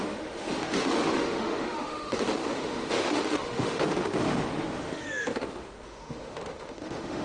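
Small festival cannons on a church facade firing off paper streamers (nzareddi) in an irregular string of sharp bangs for about six seconds, over a crowd din. A short falling whistle-like sound comes about halfway, and a steadier noisy din takes over near the end.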